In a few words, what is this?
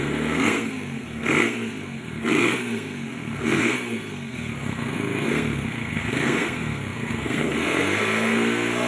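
motorcycle engine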